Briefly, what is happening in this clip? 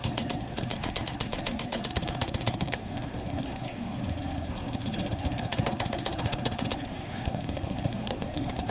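Computer keyboard's spacebar tapped rapidly, in runs of quick clicks, each press deleting a seam of pixels from the image.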